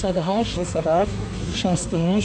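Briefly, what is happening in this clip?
Several men talking in another language, with a steady engine hum underneath, a car engine idling.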